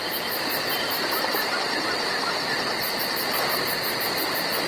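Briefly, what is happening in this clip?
Steady chorus of insects trilling continuously.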